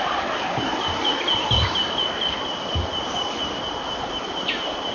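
Forest creek ambience: faint running water under a high, thin call held at one pitch, with a short run of quick warbles in it, that stops shortly before the end. A few soft low thuds.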